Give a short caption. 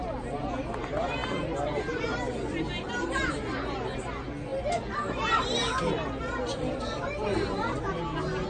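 Spectators' chatter: many voices talking over one another at once, with no single voice standing out, at a steady level throughout.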